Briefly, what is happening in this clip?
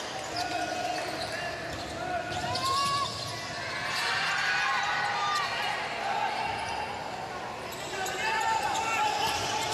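Basketball being dribbled and bounced on a hardwood court during live play, mixed with the voices of players and spectators.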